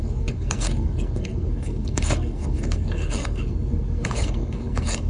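Topps baseball cards being flipped through by hand: irregular soft clicks and slides of card stock against card stock, a dozen or so, over a low steady hum.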